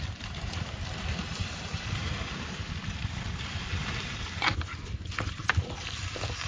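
Curry bubbling and sizzling in a cast-iron camp oven beside a wood fire, a steady hiss, as the lid is lifted off. A few sharp metal clinks about four and a half to five and a half seconds in, then a louder clatter near the end as a spoon goes into the pot to stir.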